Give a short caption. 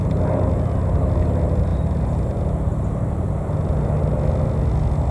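Single piston engine and propeller of a de Havilland Chipmunk droning steadily overhead during an aerobatic display, its pitch wavering slightly as it manoeuvres.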